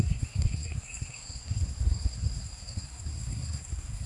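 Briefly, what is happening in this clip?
Insects chirring.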